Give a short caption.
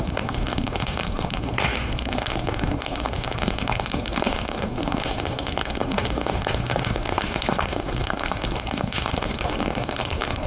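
Wood fire crackling in a fireplace: irregular sharp pops and snaps over a soft steady hiss.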